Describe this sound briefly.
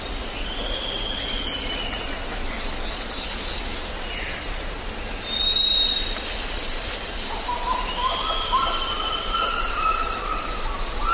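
Wild birds calling in the background.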